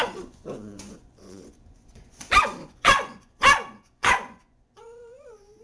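Dachshund puppy barking: one bark, some softer grumbling, then four sharp barks about half a second apart, ending in a short wavering whine.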